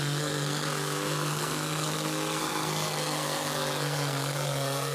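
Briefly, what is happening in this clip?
Allis-Chalmers D21 modified pulling tractor's diesel engine running flat out under heavy load as it drags a weight-transfer sled. The pitch sags slowly over the pull.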